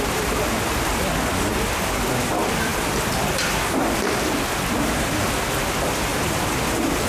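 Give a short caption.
Steady rain falling, an even hiss.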